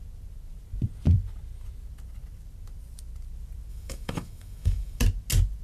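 Hard knocks and clicks as card display stands are handled and set down on a table, two a little after a second in and a quicker run of five or six near the end, over a low steady hum.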